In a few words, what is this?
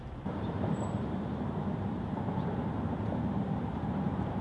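street traffic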